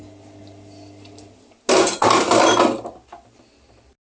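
Kitchenware clattering as dishes are shifted around on a table: a dense burst of knocks and clinks starting about two seconds in and lasting about a second.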